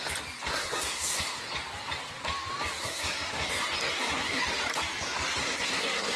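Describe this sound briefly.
Young puppies whimpering with a few short, bending squeaks over a low, rapidly pulsing rumble like an idling engine.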